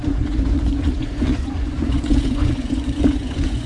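Wind rumble on the microphone of a camera riding along on a mountain bike descending a dirt trail, mixed with the tyres rolling over dirt and rock, with a steady low hum.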